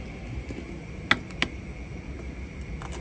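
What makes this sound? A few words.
spoon and pot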